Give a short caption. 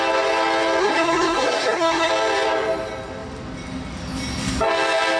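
A diesel freight locomotive's air horn sounds a string of long blasts, each a chord of several notes.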